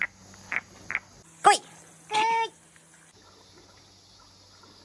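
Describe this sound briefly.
Brief animal calls: three short chirps.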